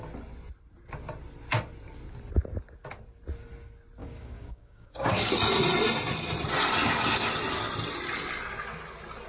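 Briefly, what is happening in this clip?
Gerber Ultraflush pressure-assisted toilet flushing.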